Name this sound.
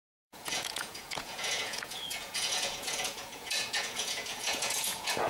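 parrot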